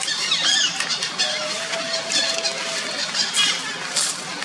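Several short, high-pitched squeaky calls sliding down in pitch, with a held whistle-like tone about one and a half seconds in, over a steady outdoor hiss with scattered clicks.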